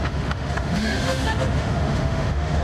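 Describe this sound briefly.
Police car engine idling, a steady low rumble.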